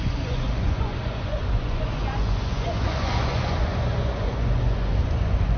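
City traffic noise with a steady low rumble; a passing vehicle swells up around the middle and fades away.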